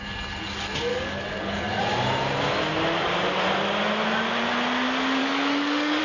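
Electric high-performance smoke-ventilation fan switched on and spinning up: a rising whine and a building rush of air that levels off into a steady loud blow about two and a half seconds in, while a lower hum keeps slowly rising.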